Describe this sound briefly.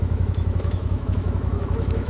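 Can-Am Maverick Sport XRC side-by-side's Rotax V-twin engine running steadily as it crawls over a rough forest trail, with a few knocks from the machine.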